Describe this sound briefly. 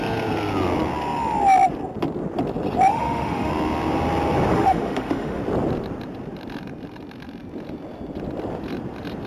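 Whine of an RC aircraft's motor heard from its onboard camera.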